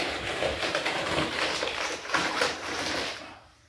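Rustling and light clatter of parts being handled as new valve guides are picked out of a cardboard parts box. It drops away about three and a half seconds in, with one sharp click near the end.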